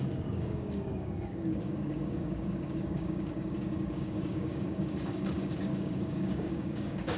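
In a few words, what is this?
bus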